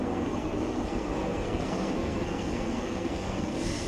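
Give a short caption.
Steady riding noise from a bicycle on a paved walkway: tyre rumble and wind on the handlebar-mounted camera, with a steady low hum.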